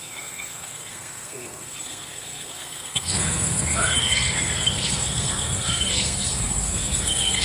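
Outdoor wetland ambience starting about two and a half seconds in: a steady high insect drone, with short downward-sweeping chirps repeating two or three times a second over a low background rumble.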